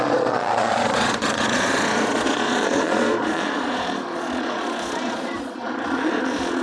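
Stunt motorcycle's engine revving up and down again and again, its pitch rising and falling several times, loudest about half a second in as the bike rides past.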